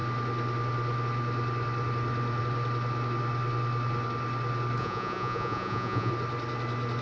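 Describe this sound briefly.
Metal lathe running with its chuck spinning while turning down a metal part.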